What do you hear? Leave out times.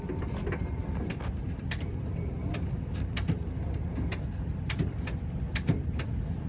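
An older Chevrolet Z71 pickup idling, with scattered knocks and clunks as a crated engine is lowered into its bed.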